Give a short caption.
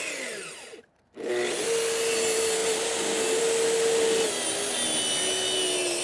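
Track saw running along its guide rail, making a 35-degree bevel cut through wooden decking boards. It runs briefly and winds down.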